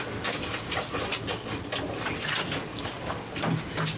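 Scattered light clicks and crunches of people eating pani puri: crisp puri shells being picked from plates and chewed, with a couple of louder clicks near the end.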